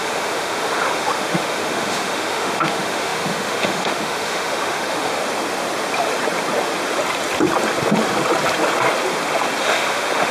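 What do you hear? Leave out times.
Calm sea water lapping steadily at the shore.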